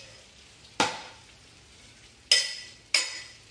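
A metal spoon knocking against a stainless steel pan while filling is scooped out: a few sharp clinks, each ringing briefly, with a smaller knock near the end.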